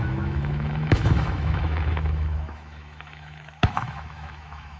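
Aerial fireworks shells bursting: a sharp bang about a second in, followed by a low rumbling echo that dies down, then a second single bang late on.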